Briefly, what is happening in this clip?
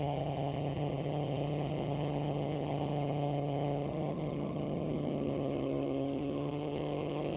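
International Harvester Scout II's engine under a heavy rush of wind and tyre noise at the front air dam.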